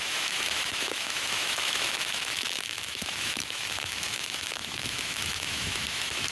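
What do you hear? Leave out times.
Rain falling, with many sharp ticks of drops landing close by.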